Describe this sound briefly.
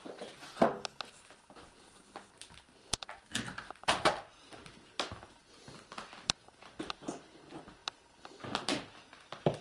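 Irregular knocks, bumps and rustles in a small room, of people moving about and handling things; no vacuum cleaner is running.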